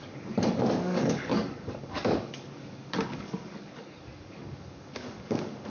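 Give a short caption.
Knocks and clatter of a metal paint tin, hand tools and a plastic bucket being handled and set down on a plastic folding table.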